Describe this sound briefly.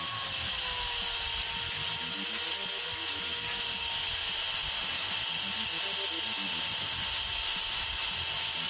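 Homemade vacuum cleaner, a motor salvaged from a scrapped vacuum cleaner in a wooden box, switched on and running at full suction: a loud, steady whine that starts abruptly.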